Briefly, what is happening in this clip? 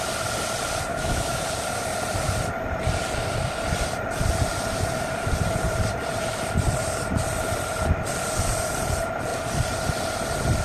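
Sandpaper held by hand against a spinning turned-wood piece on an electric wood lathe: a continuous rubbing hiss over the lathe's steady motor whine.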